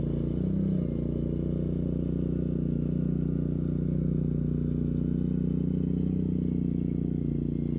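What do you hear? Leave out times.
Boxer 320 mini skid steer's engine running steadily as the machine works the dirt, with a few brief dips in its note.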